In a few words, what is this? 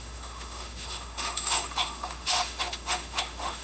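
bolts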